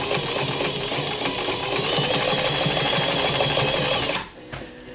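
Electric Singer Fashion Mate 223 sewing machine running steadily, zigzag-stitching through a thick, many-times-folded denim jeans leg with heavy seams and taking it easily. It stops abruptly about four seconds in, leaving only a few faint clicks.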